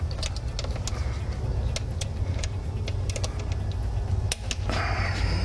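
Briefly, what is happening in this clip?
Ratcheting torque wrench clicking in quick irregular strokes as the transmission valve body retaining-plate bolts are run down and torqued to 97 inch-pounds.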